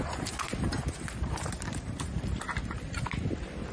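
Footsteps on debris-strewn ground: irregular crunches and clicks, with a sharper crack about half a second in.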